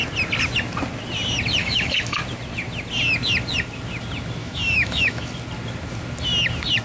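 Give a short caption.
A flock of young Australorp and Cornish Cross chickens peeping: short, high, falling peeps in scattered clusters.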